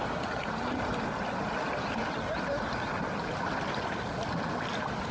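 Slow river water lapping and trickling softly around floating tubes, with scattered small drips and splashes. There is a short click right at the start.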